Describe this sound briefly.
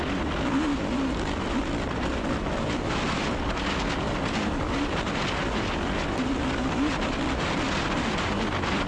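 Yamaha YFZ450R's 449 cc single-cylinder four-stroke engine at race pace, its pitch rising and falling as the throttle is worked, heard from the quad itself with steady wind noise on the microphone.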